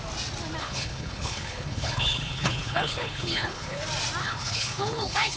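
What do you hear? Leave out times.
Busy street ambience: a steady low traffic rumble with scattered voices around.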